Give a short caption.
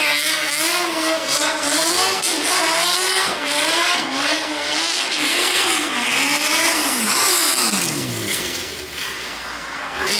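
Car engine revved hard in quick rises and falls while the car spins donuts in a burnout.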